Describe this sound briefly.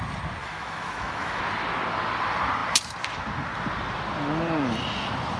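Steady wind rushing over the microphone.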